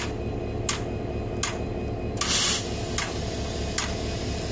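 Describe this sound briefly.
Diesel locomotive engine idling steadily close by.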